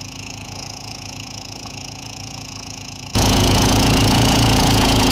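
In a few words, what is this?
snow machine engine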